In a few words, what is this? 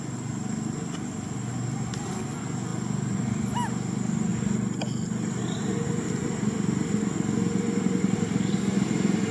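vehicle engine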